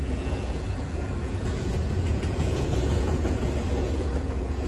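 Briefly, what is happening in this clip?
Double-stack container freight train rolling past, a steady deep rumble of wheels on rail with the rattle of the cars.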